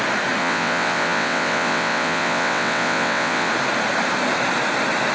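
Portable Bluetooth speaker's FM radio playing loud, steady untuned static hiss, which starts and cuts off abruptly. No station comes in where the speaker is, because FM is out of range.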